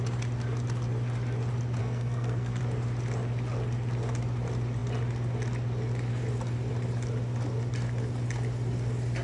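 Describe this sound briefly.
O gauge model trains running on tubular track: a steady electric hum under a rolling, rushing rumble of wheels, with scattered short clicks.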